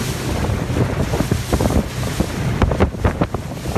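Motorboat running fast over a choppy sea: wind buffeting the microphone, with the hull slapping the waves and spray splashing. The sound drops off abruptly to a much quieter background near the end.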